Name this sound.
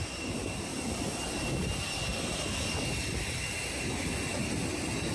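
jet engine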